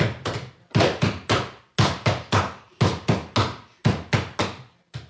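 Wooden laundry beater paddle beating linen on a wooden table: sharp wooden knocks in quick runs of about four, a run roughly every second.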